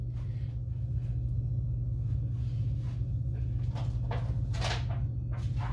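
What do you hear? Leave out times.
A steady low hum with a few short knocks and clicks.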